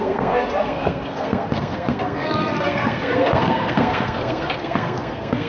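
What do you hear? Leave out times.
The sound of an outdoor basketball game on an asphalt court: scattered voices of players and onlookers calling out, running footsteps and a few knocks of the ball on the court.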